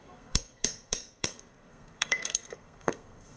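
Metal hammer striking a flat metal blade driven into a block of multani mitti (fuller's earth) to split off a layer: four quick sharp knocks about half a second in, then a flurry of smaller clinks and one more knock.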